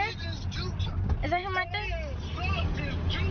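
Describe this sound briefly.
Low rumble of a car's engine and road noise heard from inside the cabin, under people's voices calling out.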